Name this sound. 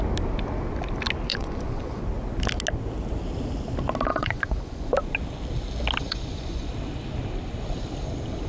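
water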